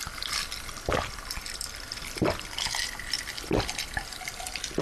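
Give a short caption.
A person gulping a drink from a glass.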